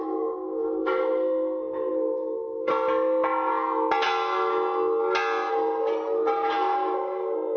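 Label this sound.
tubular bells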